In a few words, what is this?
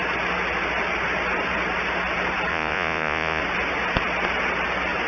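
background hiss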